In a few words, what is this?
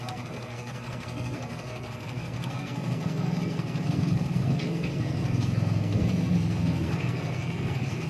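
hum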